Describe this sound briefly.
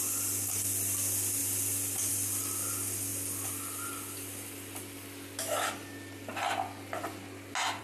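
Cut brinjal (eggplant) pieces sizzling as they go into hot oil in a non-stick frying pan, a steady hiss over a low hum.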